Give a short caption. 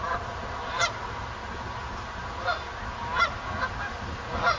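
Canada geese honking.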